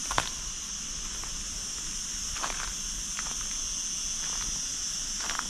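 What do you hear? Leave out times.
Steady, high-pitched chorus of crickets, with scattered short clicks and rustles.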